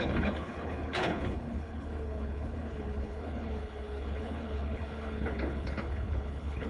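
Excavator at work: its diesel engine runs steadily under a wavering whine. Two sharp clanks come within the first second and a half, and a few lighter knocks come near the end.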